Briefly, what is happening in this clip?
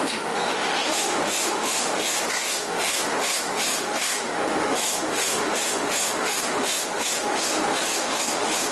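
Scrubbing at the collar of a stained shirt to get the stain out.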